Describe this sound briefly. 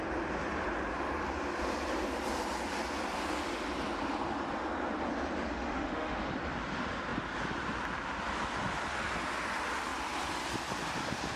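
The Fokker 70's two rear-mounted Rolls-Royce Tay turbofans run at takeoff power during the takeoff roll: a loud, steady jet rush.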